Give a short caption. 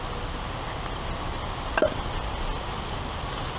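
Mostly quiet.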